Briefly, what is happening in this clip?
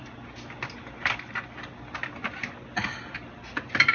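Kitchen clatter: scattered light clicks and taps at an irregular pace.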